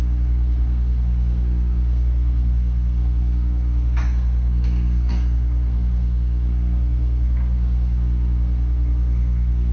Soundscapes > Indoors
ac and roomate
Recording of the deep noise produced by the secret locked door in my apartment containing the AC unit and water heater. My roommate was doing some chores in the background, adding an extra layer of noise.
ac, apartment, iphone